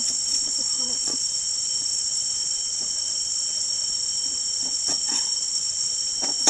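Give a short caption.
Steady high-pitched drone of forest insects.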